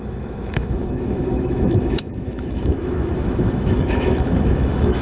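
Wind rumbling on the microphone, with two sharp clicks, one just under a second in and one about two seconds in.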